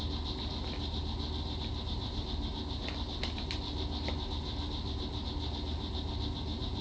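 Steady low hum, with a few faint crinkles from a foil chip bag being handled about three and a half seconds in.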